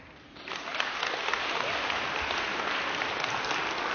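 Audience applauding, starting abruptly under a second in and holding steady as the pupils bow.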